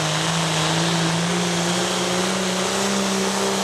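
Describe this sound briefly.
Oliver 2150 hot farm pulling tractor's turbocharged 466-cubic-inch diesel engine running at full throttle under load while dragging a pulling sled.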